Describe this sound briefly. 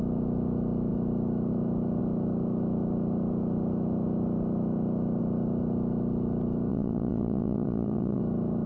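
Motorcycle engine running at a steady cruise.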